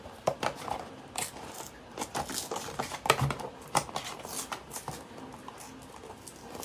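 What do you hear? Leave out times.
A small cardboard blind box being handled and opened, with scattered light taps and scrapes.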